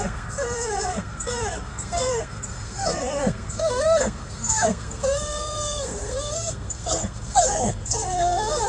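Small dog whining and whimpering in a string of short, wavering high cries, one held longer about five and a half seconds in, excited at the sight of horses.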